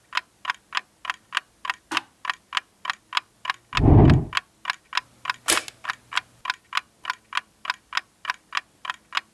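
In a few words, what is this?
clock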